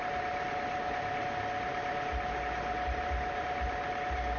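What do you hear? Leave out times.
A band sawmill running with a steady high whine that holds one pitch throughout, with occasional dull low thuds underneath.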